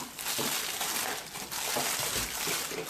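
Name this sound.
bubble wrap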